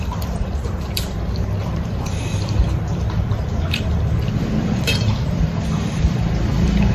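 Eating by hand: fingers squishing and mixing rice with curry on a steel plate, with chewing and a few sharp wet clicks, over a steady low hum.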